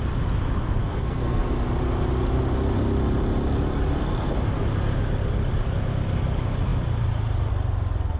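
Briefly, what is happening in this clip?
Honda Super Cub C125's single-cylinder four-stroke engine and exhaust while riding, the engine note rising several times as the bike accelerates through the gears, with wind rushing past in between.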